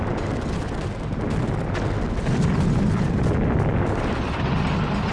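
Battlefield noise from artillery fire and explosions: a continuous low rumble with a sharp crack about one and a half seconds in.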